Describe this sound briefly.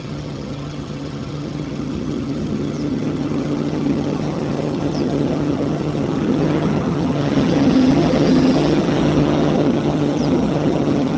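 Truck engines running steadily during the recovery of a pickup stuck in soft sand.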